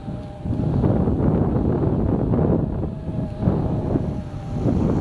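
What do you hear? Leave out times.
Engine of a small off-road vehicle running at a low, steady speed over snow, with a faint wavering whine, and wind buffeting the microphone so the level swells and dips.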